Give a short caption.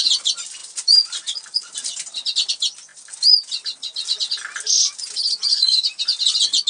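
Norwich canary singing: phrases of rapid high trills with short rising and falling whistled notes, broken by brief pauses.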